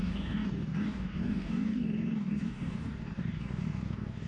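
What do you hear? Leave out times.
Ducati Panigale V4 R's V4 engine running at low revs as the bike rolls slowly to a halt.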